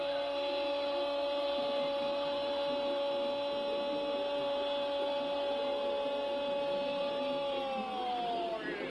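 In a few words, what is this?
goal call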